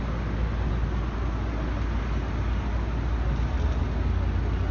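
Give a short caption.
Road traffic noise: a steady low rumble.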